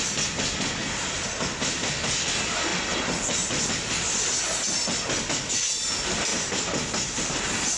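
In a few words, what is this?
freight train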